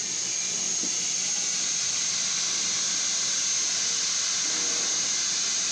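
Gantry-type CNC plasma cutting machine giving a loud, steady hiss with a high whine, without a break.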